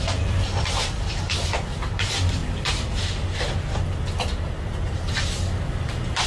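Irregular clicks and knocks of things being handled in a small room, over a steady low hum, with one sharper knock near the end.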